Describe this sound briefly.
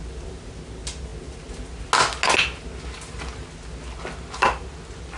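Axe striking wood on a chopping block, splitting firewood: a string of sharp, irregularly spaced chops and cracks, with lighter, quicker knocks in the later part.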